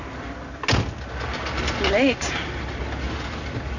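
Low, steady rumble of a car heard from inside the cabin, with one sharp knock about a second in.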